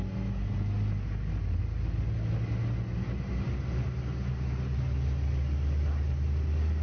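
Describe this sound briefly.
Route minibus running in traffic, heard from inside the passenger cabin: a steady low engine hum with road noise, the engine note rising a couple of times as it pulls away and picks up speed.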